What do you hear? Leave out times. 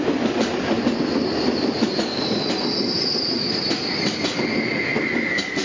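Amtrak passenger train of bilevel Superliner cars rolling past close by. Its wheels click over the rail joints, with squeals that come and go and slide in pitch.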